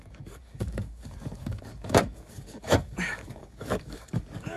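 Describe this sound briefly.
Scattered knocks and clunks of hands and tools working loose a car's rear-seat trim and fittings.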